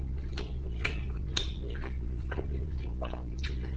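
Close-up wet chewing and mouth smacks of a mouthful of rice and chicken liver curry, mixed with the squish of fingers working rice and gravy on the plate. It comes as a string of short sticky clicks, the sharpest about a second and one and a half seconds in.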